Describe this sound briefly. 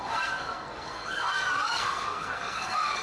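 Several racing FPV quadcopters flying, their motors and propellers whining together, the pitch swooping up and down as throttle changes.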